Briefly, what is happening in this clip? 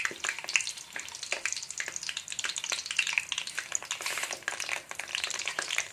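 Eggplant slices frying in hot oil.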